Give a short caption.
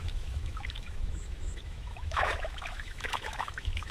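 Hands splashing and sloshing in shallow muddy ditch water while groping for catfish: irregular splashes.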